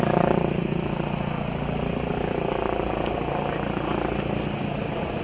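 Steady low drone of a firefighting helicopter's engine and rotor.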